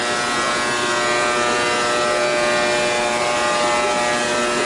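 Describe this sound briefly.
Steady drone of high-power GE 250 kW shortwave broadcast transmitters running in a transmitter hall: a layered electrical hum of many even tones over a constant rushing hiss.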